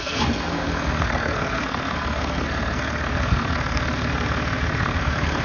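Repaired Range Rover engine idling steadily just after starting, with an even firing rhythm and running well.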